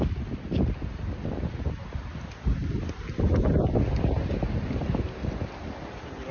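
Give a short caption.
Wind buffeting a phone's microphone in uneven low gusts.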